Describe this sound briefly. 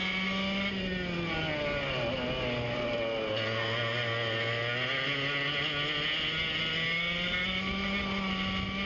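Racing kart's Swedetech HPV2 engine, heard onboard at race pace, its pitch climbing on the straights and dropping as the kart slows for the corners, several times over.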